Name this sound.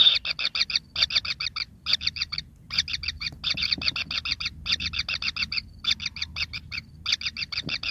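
kingfisher chick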